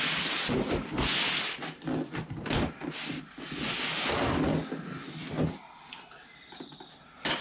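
A large cardboard box being handled: the cardboard rubs and scrapes as it is turned and tipped onto its end, with a few sharp knocks and taps against it, the loudest about two and a half seconds in.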